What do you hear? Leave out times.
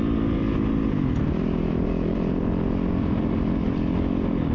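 A vehicle engine running continuously, its pitch rising and falling again and again as the revs change.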